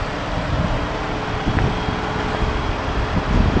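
Wind buffeting the microphone in uneven low gusts, over a faint steady hum.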